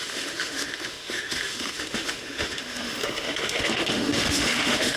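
Mountain bike rolling over a dry dirt trail strewn with leaves and twigs: tyres crunching with rapid clicking and rattling from the bike, growing louder about three and a half seconds in and loudest a second later.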